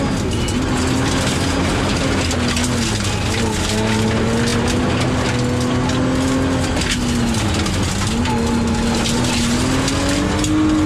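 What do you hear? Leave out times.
Rally car engine heard from inside the cabin at speed, its revs rising and falling again and again, over a constant rumble of tyres on a gravel road.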